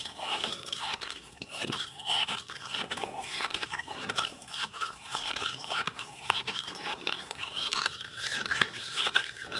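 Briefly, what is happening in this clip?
Close-miked biting and chewing of powdery refrozen ice.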